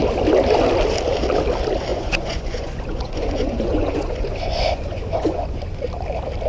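River water gurgling and flowing close by, around a wading angler, with a brief click near the middle.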